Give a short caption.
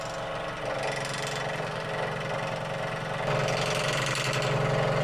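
Electric scroll saw running, its fine reciprocating blade cutting a small block of wood: a steady motor hum under a rasping cutting noise that swells and eases as the wood is fed through.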